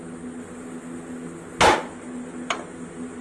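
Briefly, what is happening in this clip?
Heavy hammer striking the centre bolt of a flywheel puller on a classic Mini engine.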